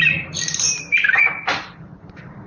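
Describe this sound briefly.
Chestnut-capped thrush (anis kembang) singing: varied whistled phrases and fast trills in several long bursts with short pauses between.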